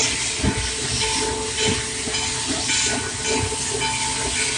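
Western Maryland 1309, a 2-6-6-2 articulated steam locomotive, working toward the listener from a distance: faint hissing steam with soft, uneven exhaust beats.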